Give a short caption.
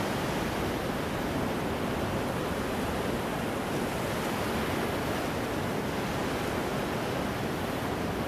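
Baltic Sea waves breaking on the shore: a steady, continuous rush of surf.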